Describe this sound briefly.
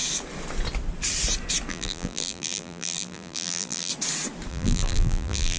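Aerosol spray paint cans hissing as a graffiti piece is sprayed: many short bursts.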